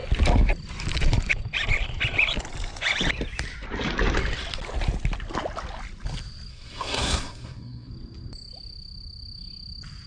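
Loud, irregular water splashing and knocks, thinning out over the second half, with a steady high-pitched whine that comes in about five and a half seconds in.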